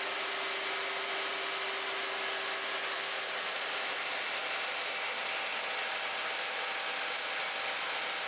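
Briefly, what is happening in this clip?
Ford Escape's 1.5-litre four-cylinder engine idling steadily after a coolant refill, run so that coolant is drawn through the cooling system. An even hiss and a constant hum run under it without change.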